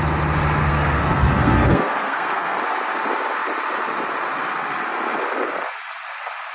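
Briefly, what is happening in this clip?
Allis-Chalmers 7050 tractor's six-cylinder diesel engine running steadily as the tractor drives slowly.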